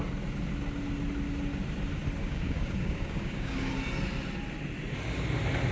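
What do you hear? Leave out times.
Diesel construction machinery running steadily.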